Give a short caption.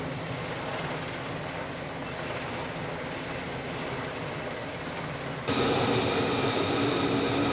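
F-35C's single F135 turbofan engine running on the flight deck.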